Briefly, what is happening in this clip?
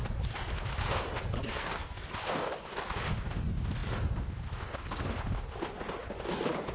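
Small waves lapping and splashing against a concrete wall at the water's edge, with many short splashy crackles and gusts of wind rumbling on the microphone now and then.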